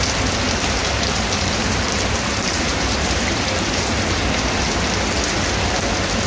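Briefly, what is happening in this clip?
Heavy rain falling steadily on a wet concrete path and grass, with many single drops ticking through the hiss.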